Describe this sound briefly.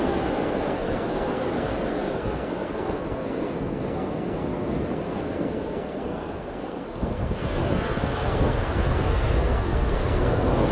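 Rough surf breaking and washing ashore, with wind buffeting the microphone.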